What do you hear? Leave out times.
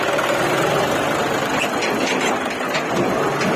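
John Deere tractor's diesel engine running as it pulls a tipping trailer over rough ground.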